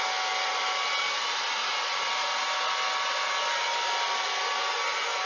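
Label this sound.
hair dryer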